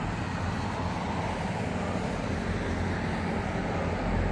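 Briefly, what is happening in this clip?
Road traffic.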